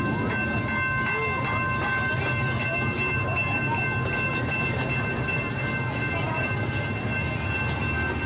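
A small park ride train rolling along its track, heard from on board: a steady low rumble of wheels, with a few steady high-pitched tones ringing over it.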